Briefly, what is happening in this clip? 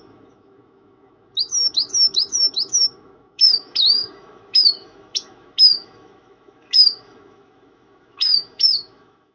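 Coal tit singing: phrases of quick, high, repeated notes, each sliding down in pitch, with short pauses between phrases.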